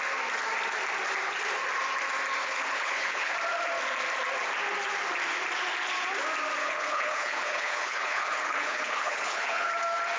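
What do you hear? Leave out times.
Audience applauding steadily and without a break, with some voices heard over the clapping.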